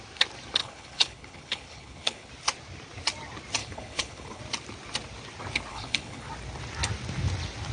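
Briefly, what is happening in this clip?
Manual hedge shears snipping ficus foliage.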